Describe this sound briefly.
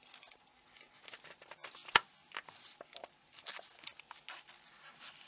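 Gloved hands handling a Nokia N93 phone's metal casing.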